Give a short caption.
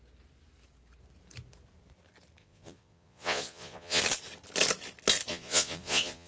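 Hands stretching, pressing and squeezing slime, including a clear slime packed with small beads.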